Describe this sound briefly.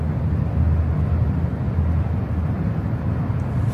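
Canister gas stove burning under a pot: a steady, low roar of the flame.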